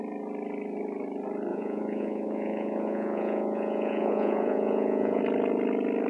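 A Hummel Ultracruiser homebuilt light plane flying overhead, its engine a steady drone with a clear pitch, growing louder about four and a half seconds in as the plane comes nearer.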